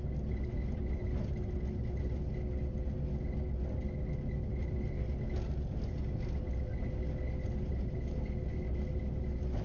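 Heritage train running along the line, heard from on board: a steady heavy rumble with a faint steady whine, and a few short clicks from the wheels on the track.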